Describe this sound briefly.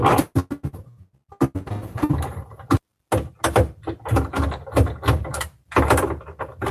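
Hand screwdriver turning screws out of the plastic back of a computer monitor, with scattered clicks, scrapes and knocks from handling the monitor.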